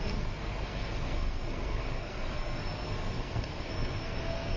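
Pilatus PC-6 Porter's turbine engine and propeller running, heard from inside the cockpit: a dense, steady rumble under a high, steady turbine whine. A faint tone slowly rises in pitch in the second half.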